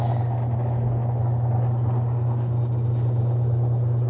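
Converted treadmill's motor driving two sanding belts side by side over its rollers, running with a steady low hum. The belts are not yet tracking straight and are drifting toward the edge of the rollers.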